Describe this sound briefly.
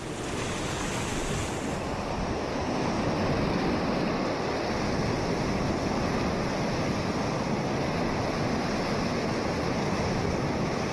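Whitewater rapid rushing and splashing around a kayak's bow, a loud steady rush of river water.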